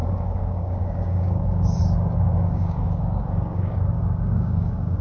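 A steady low engine drone, unchanging throughout.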